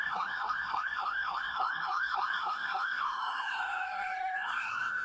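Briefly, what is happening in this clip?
Loud fire truck siren.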